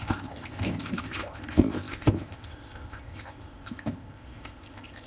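Water splashing and sloshing as raw chicken thighs are rubbed and rinsed by hand in a metal bowl in a steel kitchen sink, washing off their slime. There are two louder knocks about two seconds in.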